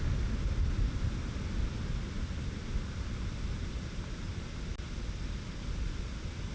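Wind rumbling on the microphone: a steady, uneven low noise with no distinct events.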